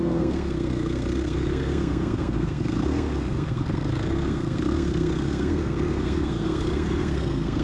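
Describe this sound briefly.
Gas Gas EX250F's four-stroke single-cylinder dirt bike engine running hard, its revs rising and falling continuously as it is ridden.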